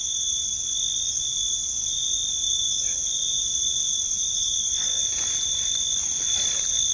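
Night insect chorus: crickets trilling steadily in two high pitches.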